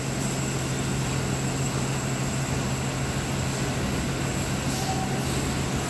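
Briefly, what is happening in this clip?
New York City subway train approaching along elevated track: a steady low rumble of wheels and motors.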